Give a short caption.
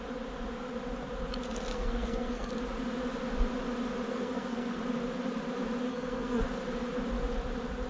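Steady buzzing of a great many honeybees flying around the hive entrances, most of the colonies out at once on a spring cleansing flight.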